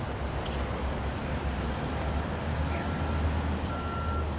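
Rocky Mountaineer passenger train rolling past: a steady low rumble of the coaches' wheels on the rails. A faint thin high tone comes and goes in the second half.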